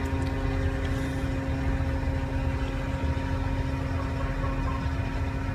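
Steady machine hum with a constant low tone over a low rumble, unchanging throughout.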